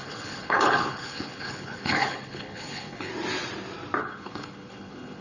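Kitchen handling sounds: a sharp knock about half a second in, then a few softer knocks and scrapes of a table knife against a wooden pastry board as pieces of dough are dragged into orecchiette.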